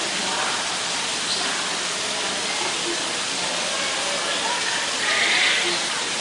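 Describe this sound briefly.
Steady rushing background ambience of a busy indoor conservatory, with faint, indistinct voices.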